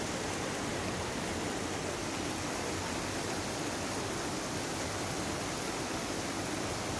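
Steady rush of floodwater flowing fast down a street, with no breaks or distinct events.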